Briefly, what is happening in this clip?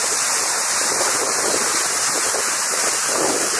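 Outdoor ambience of a crowded city square: a steady hiss with faint distant chatter of people.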